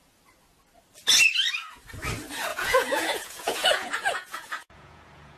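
Small dog and cat scuffling: a sudden loud cry about half a second in, then a run of short animal cries for about three seconds that cuts off abruptly. A low steady hum follows.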